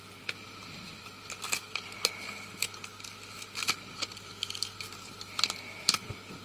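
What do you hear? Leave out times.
A foil seal being picked at and peeled off the rim of a clip-top glass jar: scattered fingernail clicks and crinkling foil.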